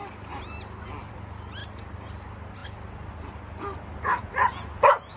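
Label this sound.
dog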